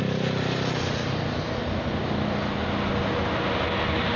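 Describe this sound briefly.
Four Pratt & Whitney F117 turbofans of a US Air Force C-17 Globemaster III at takeoff thrust, a loud, continuous jet roar as the aircraft lifts off and climbs away.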